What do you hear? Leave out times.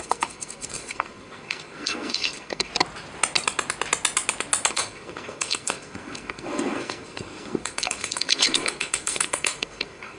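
A British Shorthair kitten's claws ticking and scrabbling on a shiny plastic backdrop sheet, in rapid crackling clusters with short pauses between.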